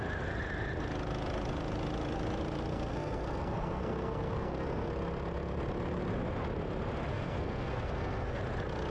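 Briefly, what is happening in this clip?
Go-kart engine running, its pitch climbing as the kart speeds up and falling back several times as it slows, over a constant low rumble.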